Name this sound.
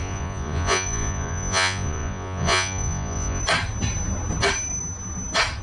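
metronome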